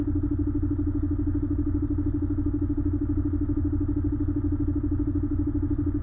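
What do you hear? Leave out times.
Diesel engine of a container-truck prime mover idling steadily, heard close from the back of the cab.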